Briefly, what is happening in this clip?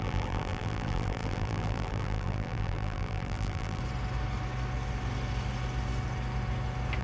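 Diesel engines of heavy asphalt-paving equipment running steadily, a Caterpillar 420E IT backhoe loader driving among them, with a thin steady whine over the low engine drone.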